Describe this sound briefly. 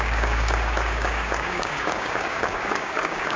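A large audience giving a standing ovation: dense, sustained clapping.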